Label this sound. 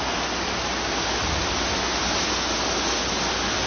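wind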